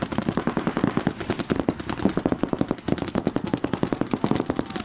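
Paintball markers firing in rapid, overlapping strings of shots, about ten a second, from several players at once.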